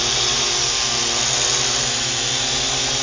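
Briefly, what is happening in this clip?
Syma X8 quadcopter's four propellers and motors whining in flight, a buzz of several pitches that waver together as the throttle changes.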